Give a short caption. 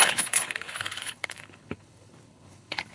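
DeWalt DCF899 20V brushless impact wrench spinning off a trailer's lug nuts.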